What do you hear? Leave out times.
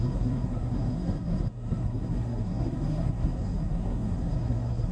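Helicopter in flight heard from inside the cabin: the steady, loud drone of rotor and engine, with a thin high whine held steady over it.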